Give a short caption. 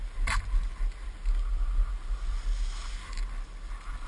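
Mountainboard rolling over rough, grassy mountain ground, with a steady low rumble throughout.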